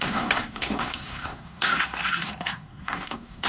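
A metal spoon clinking and scraping against a steel pan as sugar is stirred into thick apple purée, in a string of irregular sharp strokes.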